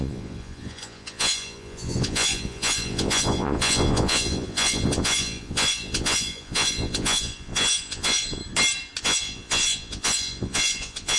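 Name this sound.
hammer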